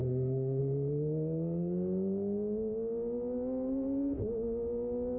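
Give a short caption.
Kawasaki ZX-25R's 249 cc inline-four engine through a DX Generation Pro Race exhaust with the dB-killer removed, accelerating with a steadily rising pitch.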